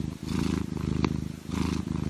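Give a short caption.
Domestic cat purring close to the microphone.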